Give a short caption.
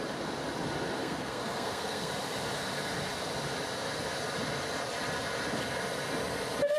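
Steam locomotive running tender-first, the steady noise of its wheels and motion growing slightly louder as it passes.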